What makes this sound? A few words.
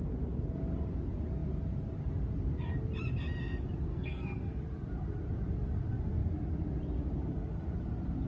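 rooster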